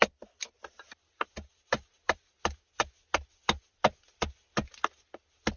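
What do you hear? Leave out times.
A large knife splitting thin wooden boards into kindling.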